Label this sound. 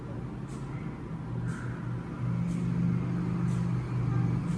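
motor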